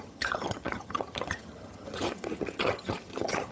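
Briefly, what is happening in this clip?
A person biting and chewing crispy pizza crust.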